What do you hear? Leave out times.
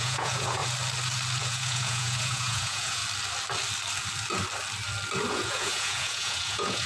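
Jengkol and galangal sizzling in a hot wok just after water has gone in, the sizzle fading steadily, while a metal spatula stirs and scrapes with scattered clicks and knocks against the pan.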